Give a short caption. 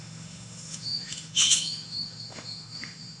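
Insects chirping in a steady, high, pulsing trill.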